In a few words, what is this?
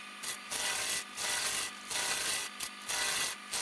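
hand tool on wood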